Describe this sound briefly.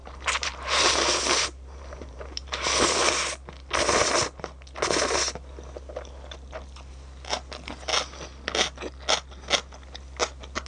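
Close-up eating of mala jjajang instant noodles.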